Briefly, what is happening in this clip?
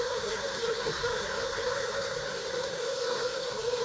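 Electric motors and propellers of a ZMR hexacopter whining steadily in flight.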